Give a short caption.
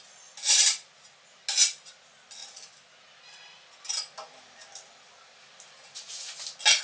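Steel trowel scraping and clinking against a mortar pan and the back of a ceramic tile as cement mortar is scooped up and spread on the tile. A rapid series of short scrapes and taps, with a few longer scrapes.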